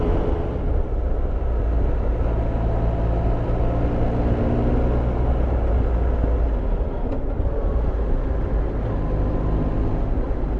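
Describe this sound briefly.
Triumph Tiger Explorer 1200's three-cylinder engine under way, its note rising several times as the bike accelerates and dropping back at each gear change, over a steady low rush of wind and road noise.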